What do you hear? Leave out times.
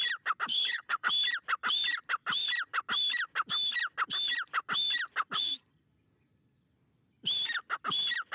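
Grey francolin calling.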